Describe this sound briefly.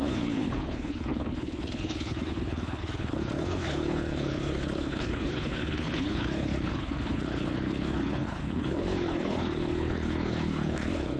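Dirt bike engine revving up and down continuously at race pace, its pitch rising and falling again and again, heard up close from the bike itself.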